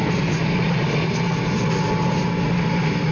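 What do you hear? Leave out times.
Steady drone of workshop machinery running: a low hum with a constant higher whine, and faint light ticks over it.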